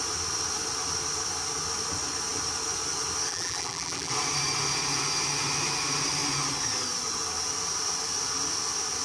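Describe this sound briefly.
Electric tilt-head stand mixer running steadily with a high motor whine, its beater working butter, sugar, egg and vanilla together.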